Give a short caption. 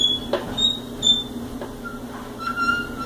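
Large plastic toy truck handled and pushed on carpet.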